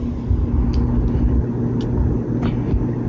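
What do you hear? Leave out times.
Hampton Bay Wellston 44-inch ceiling fan running: a steady low motor hum over a soft rush of air.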